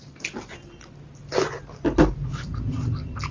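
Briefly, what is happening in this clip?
Close-miked chewing of a mouthful of rice and fish curry: a faint, steady patter of small wet mouth clicks and smacks.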